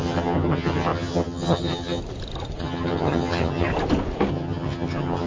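Wind buffeting the microphone over choppy water slapping against a small boat's hull, with scattered short clicks and knocks.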